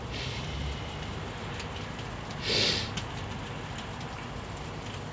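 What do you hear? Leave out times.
Food sizzling on a Landmann gas grill with the lid closed: a steady crackling hiss with faint pops.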